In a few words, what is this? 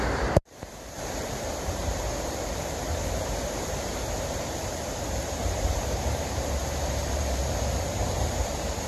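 river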